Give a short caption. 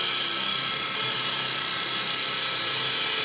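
CNC wood-turning lathe running with a steady machine whine.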